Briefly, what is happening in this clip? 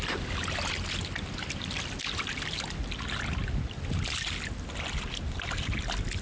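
Small splashes and squelches of bare feet and a hand working through shallow water and soft mud, over a steady low rumble of wind on the microphone.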